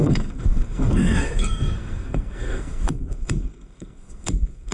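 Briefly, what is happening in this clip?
Club hammer striking a steel bolster chisel to cut a concrete block.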